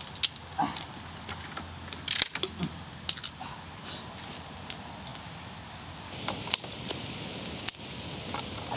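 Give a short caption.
Dry wood snapping and crackling in irregular sharp pops.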